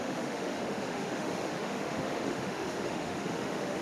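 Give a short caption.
Mississippi River water rushing steadily over the rocky ledge of the Chain of Rocks rapids, an even churn of whitewater.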